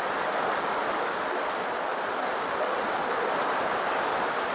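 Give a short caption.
Heavy rain falling on a tin roof: a steady, dense rush of noise with no let-up.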